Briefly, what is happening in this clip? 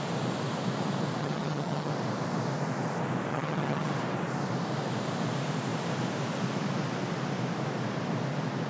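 Steady white-noise track: an even, unchanging hiss with most of its weight in the low and middle range.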